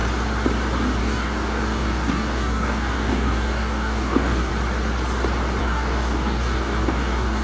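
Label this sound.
machine hum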